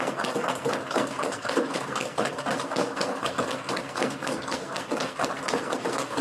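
A congregation applauding: many people clapping steadily, a dense patter of hand claps.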